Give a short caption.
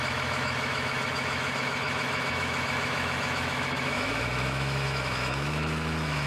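Turbo-diesel engine of a Chevrolet Nova drag car running at low speed on the line, a steady low drone.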